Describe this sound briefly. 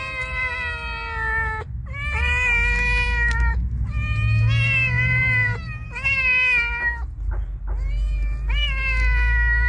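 A calico cat and a brown tabby cat meowing again and again: a long run of drawn-out meows, one after another with short gaps between.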